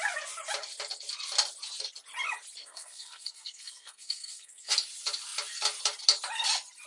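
Metal straightedge scraped and dragged across wet sand-cement floor mortar as it is levelled, giving gritty scraping strokes and small knocks, with short squeaky sounds near the start.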